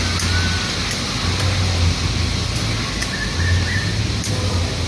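Hand pruning shears, somewhat blunt from little use, snipping durian twigs and branches: about five sharp clicks a second or so apart. Beneath them are a steady hiss and a low hum that comes and goes.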